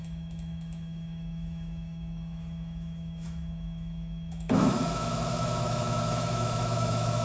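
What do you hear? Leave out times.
Desktop CNC lathe spindle turning the chuck and workpiece at its set speed of about 1000 RPM: a steady motor hum with a light whine.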